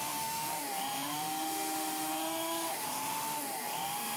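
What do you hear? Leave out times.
Chainsaw ripping a log lengthwise into planks, the engine at high revs. Its pitch sags and recovers again and again as the chain bites into the wood, in two spells of repeated dips.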